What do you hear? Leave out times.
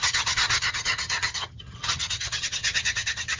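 60-grit sandpaper rubbed quickly back and forth by hand over the lacquered wooden tote of a hand plane, stripping the lacquer.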